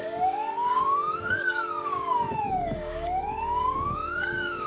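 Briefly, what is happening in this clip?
Emergency siren wailing.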